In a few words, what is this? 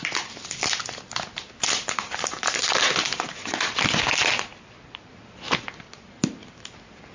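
candy wrapper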